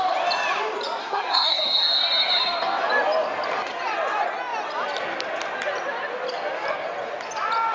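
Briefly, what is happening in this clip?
Live gym sound of a basketball game: sneakers squeaking on the hardwood court, the ball bouncing and crowd voices.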